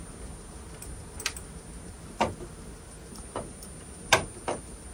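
A computer mouse clicked about five times at uneven intervals, faint and sharp, the loudest click a little after four seconds in.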